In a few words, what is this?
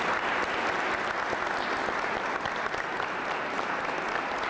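applause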